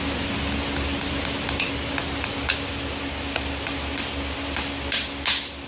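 Farrier's driving hammer tapping on a horseshoe and its nails held against a horse's hoof: a run of light, sharp metallic taps, about three a second, with a short pause near the middle. A steady fan hum runs underneath.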